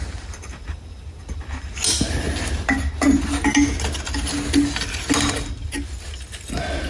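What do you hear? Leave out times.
Light metallic clicks and clinks from a stamped-steel throttle control bracket, lever and springs being handled and fitted back onto a small engine.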